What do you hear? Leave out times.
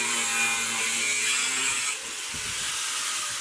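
Angle grinder grinding the weld seams of a welded steel box.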